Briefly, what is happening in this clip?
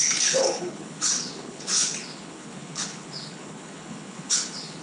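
Short hissing squirts from an aerosol can of nano-insulation contact spray, sprayed into an ATV's electrical plug connectors and fuse box to keep out moisture.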